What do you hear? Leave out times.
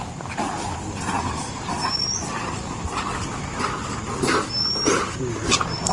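Outdoor garden ambience.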